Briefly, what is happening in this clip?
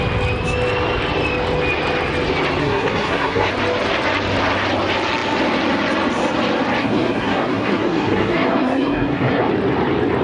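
A formation of an F-35A jet and two propeller fighters, an A-1 Skyraider and a P-51D Mustang, flying past: the F-35A's turbofan and the piston engines blend into one rough, continuous engine noise.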